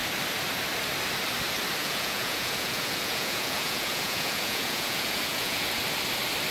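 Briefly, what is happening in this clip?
Mountain stream rushing over a rocky bed of stones, a steady, even rush of water.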